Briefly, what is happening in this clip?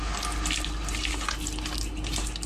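Silicone spatula stirring and scraping thick tzatziki around a stainless steel bowl, with many quick irregular clicks and taps against the metal, over a steady low hum.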